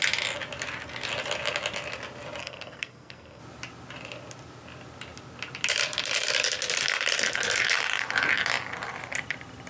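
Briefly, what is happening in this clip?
Marbles clattering and rolling down a plastic marble run, a rapid rattle of clicks in three long bursts with quieter gaps between.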